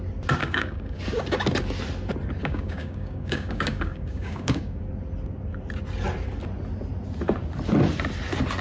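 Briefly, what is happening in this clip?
Hard plastic toy case being unpacked by hand.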